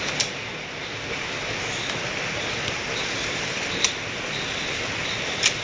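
A few short sharp clicks from the Norinco AK-47 being handled and readied, heard over a steady rushing background noise.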